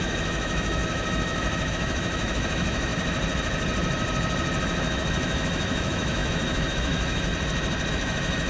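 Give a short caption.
Bell helicopter in flight, heard from inside its cabin: a steady low rotor and engine rumble with a constant high whine over it.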